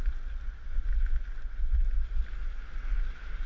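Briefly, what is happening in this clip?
Wind buffeting a helmet-mounted camera's microphone as a mountain bike is ridden fast over a wet, muddy trail, with a steady rushing hiss from the ride. A few sharp knocks come from the bike jolting over the rough ground.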